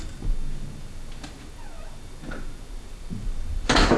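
Front door swung shut, closing with one sudden knock about four seconds in. Faint creaks come before it.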